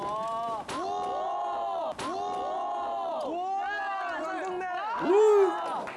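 A group of young men cheering with repeated drawn-out shouts, with a few sharp thuds among them and one louder shout near the end.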